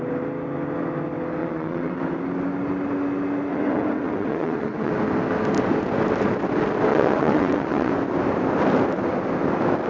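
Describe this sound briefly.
Snowmobile engine running under way, its pitch rising and falling as the throttle changes.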